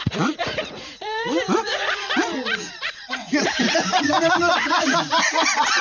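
Several people laughing hard. Squealing rises and falls at first, then the laughter turns louder and faster about three and a half seconds in.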